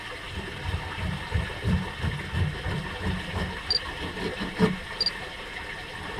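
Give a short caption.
Steady hiss of wind and water around a drifting fishing boat.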